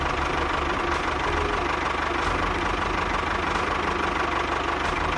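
Tractor engine idling steadily, just after being started.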